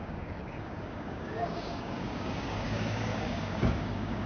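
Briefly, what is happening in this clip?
Street traffic noise.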